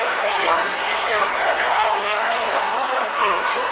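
Overlapping voices of shoppers and stallholders talking at a busy market, a steady background chatter with no single clear voice.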